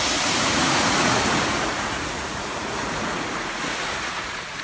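Small waves breaking and washing up over a pebble beach, the surf loudest about a second in and easing off as the water draws back.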